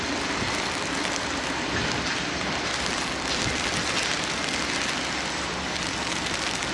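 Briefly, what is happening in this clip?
Steady noise of a Boeing 747-400 jumbo jet being pushed back on a wet apron, mixed with the hiss of rain.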